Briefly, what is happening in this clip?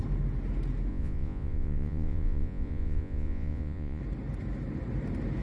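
Steady low rumble of a car being driven, heard from inside the cabin: engine and tyre noise running evenly throughout.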